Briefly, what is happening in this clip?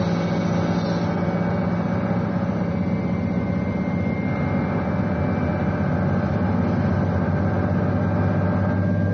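LG 7 kg direct-drive front-loading washing machine running its spin cycle.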